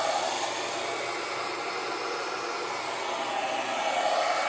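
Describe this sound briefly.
Handheld hair dryer running steadily, blowing wet acrylic paint across a canvas; its whoosh swells and fades as it is moved around.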